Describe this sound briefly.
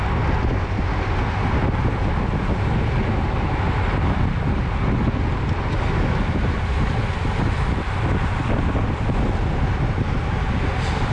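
Steady wind noise on the microphone of a bicycle-mounted camera riding at race speed, over a low road hum.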